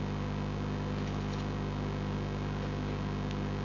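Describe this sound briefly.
Steady electrical hum with hiss, unchanging throughout, with a few faint light ticks scattered through it.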